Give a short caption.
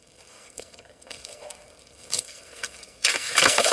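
Shovel blade cutting and scraping into earth, with loose soil thrown off the blade.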